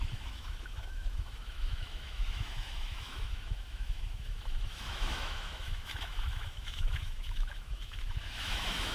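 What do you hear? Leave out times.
Small waves lapping and washing up onto a sandy beach.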